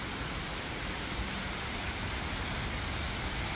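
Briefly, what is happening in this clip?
Steady rushing and splashing of water from a cascading garden waterfall falling into a pool.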